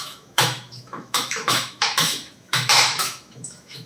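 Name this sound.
cutlery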